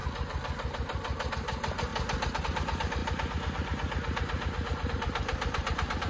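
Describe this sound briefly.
Công nông three-wheeled dump truck's single-cylinder diesel engine running steadily as the loaded truck drives over rough ground, with a fast, even beat of firing strokes.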